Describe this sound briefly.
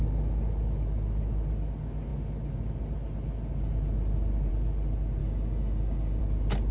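Heavy truck's diesel engine running steadily, heard from inside the cab.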